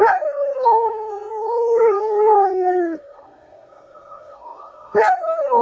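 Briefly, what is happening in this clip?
A dog howling.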